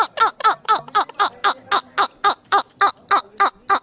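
A man laughing hard in a long, rhythmic run of short 'ha' bursts, about four a second, each falling slightly in pitch.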